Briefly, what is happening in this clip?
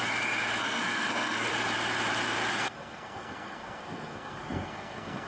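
CrossCountry Voyager diesel multiple unit's underfloor engines running loudly with a steady low hum.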